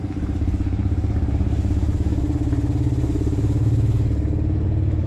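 A small engine idling steadily with a low, even note and a fast regular pulse, a little louder in the middle.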